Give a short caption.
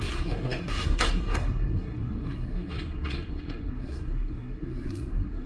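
Aircraft passing near a nearby airport: a steady low rumble with a constant hum.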